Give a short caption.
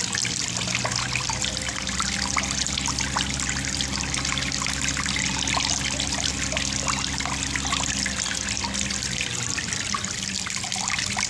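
Water spraying from a shower head and pattering down, a steady trickle full of small droplet splashes.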